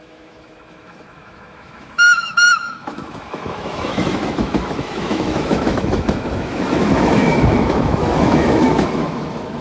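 TRAVYS regional electric train sounding two short horn blasts as it approaches, then passing close by with wheel and rail noise that builds, peaks and fades.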